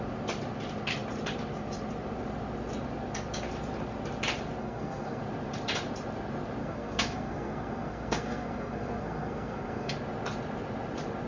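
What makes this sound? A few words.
egg peeling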